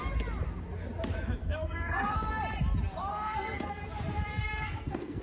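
People's voices calling out across the court during soft tennis play, with a few sharp knocks of ball and racket in the first half.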